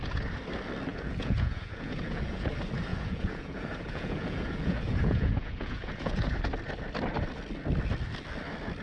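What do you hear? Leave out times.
Mountain bike rolling fast down a dry dirt trail: tyres running over the dirt and irregular low thumps as the bike hits bumps, under heavy wind buffeting on the microphone.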